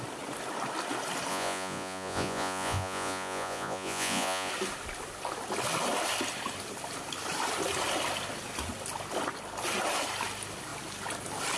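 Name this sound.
water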